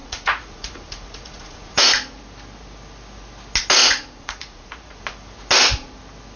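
WE G-Force G19 gas blowback airsoft pistol on green gas fired about every two seconds, each shot a sharp pop with the slide cycling. It is being shot through a chronograph, clocking about 0.8 joules.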